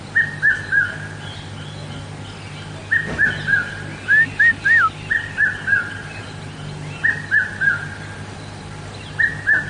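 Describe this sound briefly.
A bird calling over and over.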